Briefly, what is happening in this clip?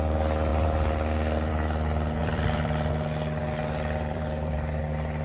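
Single-engine piston light aircraft flying overhead.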